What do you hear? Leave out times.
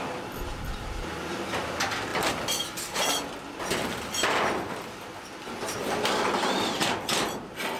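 Steel panels of a Yodoko metal storage shed being fitted together: repeated sharp metal knocks and clanks over scraping and rattling of thin sheet steel.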